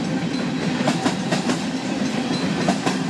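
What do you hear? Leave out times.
Union Pacific covered hopper cars of a grain train rolling past close by: a loud, steady rumble of steel wheels on the rails, with frequent clicks as the wheels pass over the rail joints.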